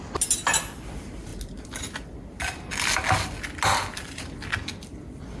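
Metal spoon and fork clinking and scraping against a white bowl of curry and rice, a series of light clicks with one sharper clink a little under four seconds in.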